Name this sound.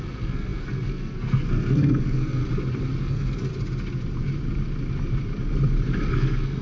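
car engine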